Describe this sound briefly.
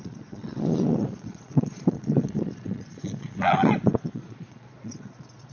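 Dogs playing in dry grass.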